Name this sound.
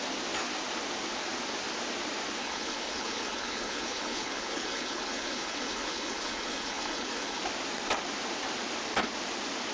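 basketball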